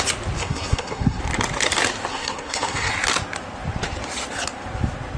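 Hands unpacking a small cardboard product box and handling its plastic parts: irregular clicks, taps and rustles of cardboard and plastic, with a low handling rumble underneath.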